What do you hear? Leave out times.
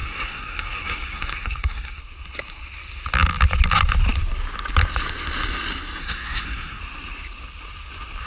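Snowboard edges scraping and carving over packed snow, with wind rumbling on the action camera's microphone.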